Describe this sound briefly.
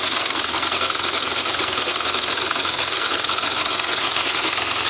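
Isuzu 4HF1 four-cylinder diesel engine idling steadily, freshly rebuilt with new piston rings to cure oil blow-by.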